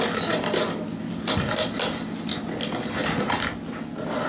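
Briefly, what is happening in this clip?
Objects on an office desk clattering and clinking as it is hurriedly rummaged through.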